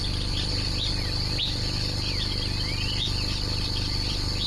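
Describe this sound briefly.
Steady high-pitched insect chorus with many short bird chirps over it.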